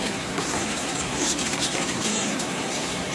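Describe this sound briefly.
Ruby-throated hummingbirds making many short, high, squeaky chip calls while they feed and chase at the feeders, some coming in quick runs.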